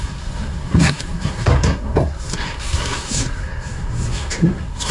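Handling noise from plush toys being lifted and set down in a cardboard box: a few soft knocks and rustles, the loudest about a second in.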